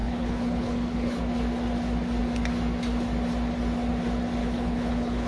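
Steady mechanical hum with a strong single tone and a low, pulsing throb beneath it, like a running fan or air-conditioning unit, with a couple of faint light ticks midway.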